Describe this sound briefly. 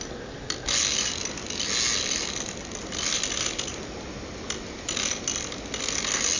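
Large spinning fishing reel being wound in repeated bursts while a hooked carp is played, its gears and clicking mechanism giving an uneven ratcheting rasp with short pauses between turns.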